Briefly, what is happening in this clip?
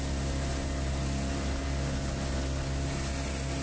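Speedboat engine running under way, with water splashing and spraying against the hull. It starts abruptly.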